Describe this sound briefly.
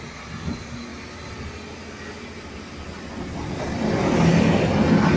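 Two coupled electric locomotives passing close by on the rails.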